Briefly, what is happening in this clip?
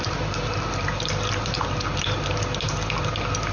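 Silicone pastry brush beating an egg yolk in a small glass bowl: a run of quick, soft, wet clicks and ticks.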